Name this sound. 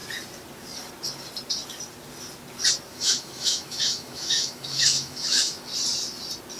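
paintbrush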